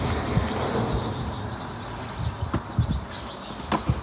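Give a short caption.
Wind buffeting the microphone in uneven low gusts, under a faint, steady high chirring.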